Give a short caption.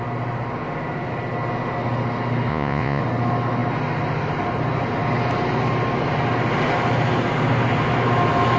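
Freight train passing at speed: steel wheels rolling and cars rattling over the rails, with the deep hum of a Rio Grande diesel locomotive running mid-train.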